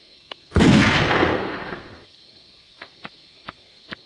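A single gunshot, sudden and loud, trailing off over about a second and a half.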